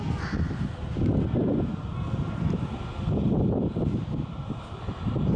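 An approaching 81-71M metro train rumbling unevenly through the tunnel, with gusts of air buffeting the microphone.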